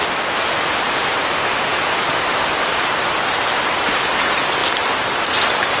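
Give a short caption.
Steady, even hiss of rushing water, with a few short clicks and rustles late on.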